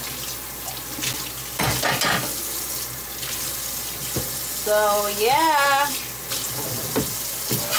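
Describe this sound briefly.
Tap running into a stainless steel kitchen sink while dishes are washed by hand.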